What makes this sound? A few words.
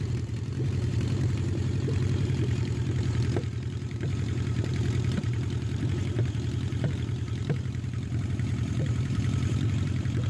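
motorcycle engine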